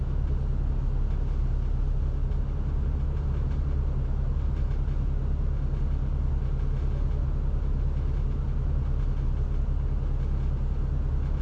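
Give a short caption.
Inside a moving double-decker bus: the diesel engine drones steadily.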